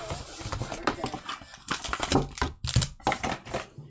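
Cardboard trading-card hobby box being opened and handled, with a string of taps, clicks and knocks as the foil-wrapped card pack is taken out and set down on the mat; the loudest knocks come at the start and about two and three seconds in.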